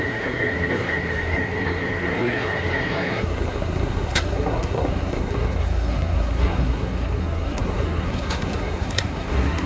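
Diesel engine of a Komatsu skid-steer loader running steadily, heavier from about three seconds in, with a few sharp knocks over it. Before that, a steady high tone sits over a low hum.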